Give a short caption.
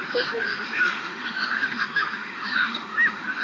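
Many waterfowl calling at once, a dense continuous chorus of overlapping calls.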